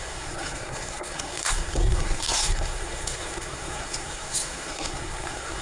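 A Bowman Chrome Sapphire Edition trading-card pack being torn open: two short rips of the wrapper, a little under a second apart, about two seconds in, with faint crinkling around them.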